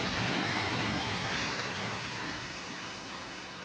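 Sea surf breaking and washing over shoreline rocks, loudest at first and fading as the wash runs back.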